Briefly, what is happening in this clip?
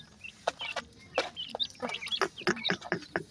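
Francolin chicks peeping in rapid short, high calls while they peck and scratch at soil and feed, with many small pecking taps.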